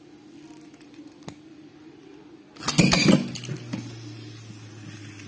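Homemade Beyblade spinning top with a balance-type driver launched about two and a half seconds in: a short burst of clattering as it leaves the launcher and lands in the stadium. It then keeps spinning with a faint steady whirr.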